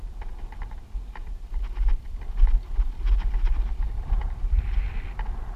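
Wind buffeting the microphone of a helmet camera on a moving mountain bike, a steady low rumble, with irregular clicks and rattles from the bike jolting and its tyres crunching over a rocky dirt trail.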